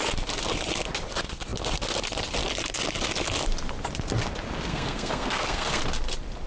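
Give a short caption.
Commodore 64 motherboards scraping and clattering against one another as they are pulled out of a tightly packed cardboard box: a harsh scraping with many sharp clicks.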